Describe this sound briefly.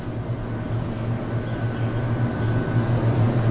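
A single MIG tack weld.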